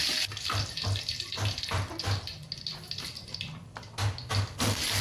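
Hot cooking oil sizzling in a wok while fried pieces are lifted out; the sizzle cuts off abruptly under half a second in, leaving quieter clinks and taps of a metal spoon, and a loud sizzle starts again near the end.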